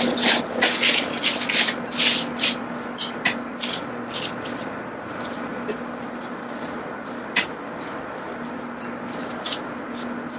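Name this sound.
plastic wrap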